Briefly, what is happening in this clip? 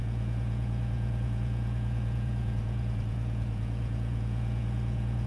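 Pattibone 25 Multikrane crane tractor's engine idling steadily.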